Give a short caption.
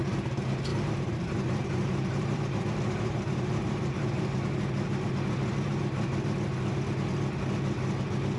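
Drag race car's engine running steadily, heard from inside the cockpit.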